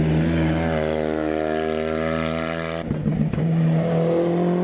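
Rally car engine running hard at high revs, holding a steady note, then a gear change about three seconds in with a few short cracks, after which the revs climb again as it accelerates.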